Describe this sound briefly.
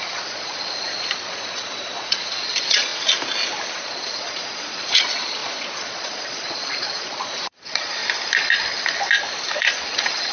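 Small screwdriver clicking and scraping against the screws and metal contacts of a plastic electrical socket.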